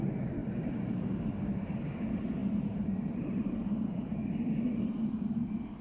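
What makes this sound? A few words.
tram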